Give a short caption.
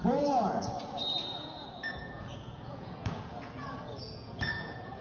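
Basketball bouncing on a hard court during live play, with irregular sharp thuds of dribbling and passes.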